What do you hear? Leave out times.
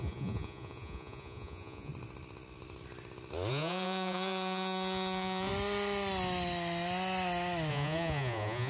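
Husqvarna 346XP two-stroke chainsaw.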